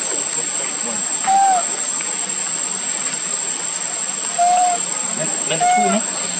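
Insects droning in one steady high-pitched tone, with three short calls from an animal, each rising then falling in pitch, about one and a half, four and a half and six seconds in; the calls are the loudest sounds.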